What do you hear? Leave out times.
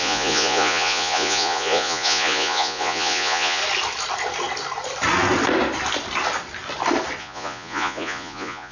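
Liquid ceramic glaze and water pouring and sloshing through a fine mesh sieve into a bucket while a hand works the slurry.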